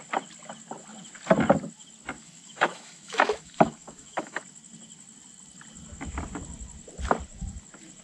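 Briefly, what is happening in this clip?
Water splashing and sloshing in irregular strokes as a fishing net is worked in a river.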